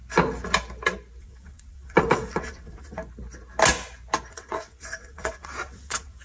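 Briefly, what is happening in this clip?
Plastic mounting clips of a refrigerator control board being pushed and snapped into its sheet-metal housing, with handling knocks and rattles of the metal box. The clicks come irregularly.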